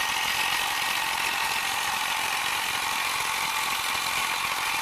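Homemade electric outboard motor built from an angle grinder's motor and gear head, switched on and running with a steady high whir.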